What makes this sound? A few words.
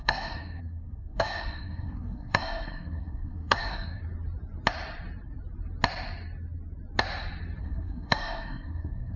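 metronome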